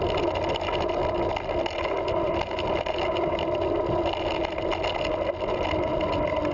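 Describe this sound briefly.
Steady rumble of mountain bike tyres rolling over a dirt trail, with wind buffeting a handlebar-mounted GoPro, and small knocks here and there as the bike goes over bumps.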